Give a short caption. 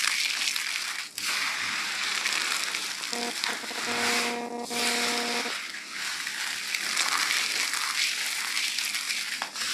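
Hands squeezing and crumbling a heap of dry cut soap pieces dusted with cornstarch: continuous crunching and crackling, with a few brief pauses between handfuls.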